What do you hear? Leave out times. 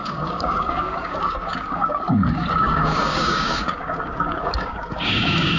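Underwater scuba breathing through a regulator.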